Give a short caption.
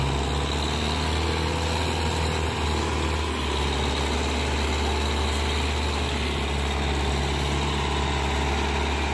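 Belarus tractor's diesel engine running steadily and hard, pulling a trolley heavily loaded with sugarcane; black exhaust smoke marks the engine working under heavy load.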